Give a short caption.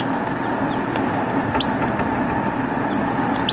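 Newly hatching chicks peeping: short, high, single chirps spaced irregularly, over a faint steady hum.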